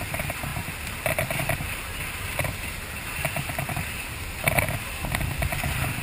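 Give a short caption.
Steady low rumble of a sportfishing boat at sea, its engine and the water around the hull, with scattered light knocks and clicks.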